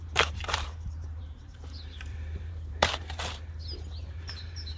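Spade scraping into sandy soil and throwing it onto a potato ridge: two pairs of short scraping hits, about three seconds apart, over a steady low rumble. Near the end a bird chirps a quick run of short high notes.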